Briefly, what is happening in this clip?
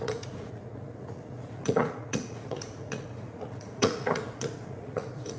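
Hands in thin plastic gloves pressing, patting and rolling dough on a countertop.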